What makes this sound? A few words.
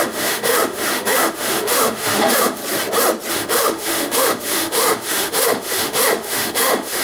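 handsaw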